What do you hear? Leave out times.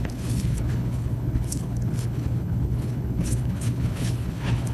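Boning knife cutting through the fat cap of a Kuroge Wagyu outer plate (kappa) while a gloved hand peels the fat away.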